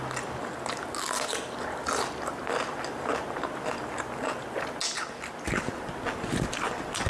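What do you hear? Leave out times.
Close-miked eating: irregular crunching, biting and chewing of chili-smothered fried chicken and raw cucumber, with wet mouth clicks.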